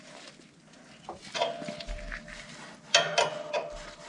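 A 14 mm wrench clinking against a steel brake-linkage turnbuckle as it is turned: scattered short metallic clicks with a brief ringing, starting about a second in and bunching into quick clusters.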